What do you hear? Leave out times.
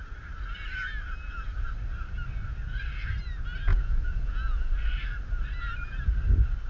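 A large flock of seabirds calling as it flies overhead, many overlapping harsh calls building louder.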